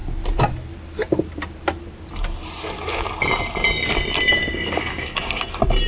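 A few knocks and clinks as a metal kettle is handled and lifted, then, about three and a half seconds in, hot water pouring in a thin stream into a pour-over coffee dripper's paper filter, ringing with steady high tones.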